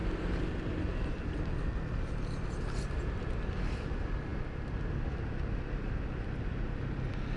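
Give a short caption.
Motor scooter ridden at a steady cruising speed, heard from the rider's helmet camera: a continuous rush of road and wind noise over the low, even hum of the engine.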